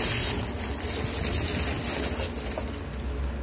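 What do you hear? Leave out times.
Irregular rustling and crinkling of packaging being handled close to the microphone, with scattered light knocks.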